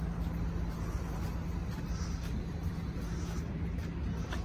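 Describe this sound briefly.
Steady low hum of the moored Asuka II cruise ship's diesel machinery running, a constant drone over a deep rumble.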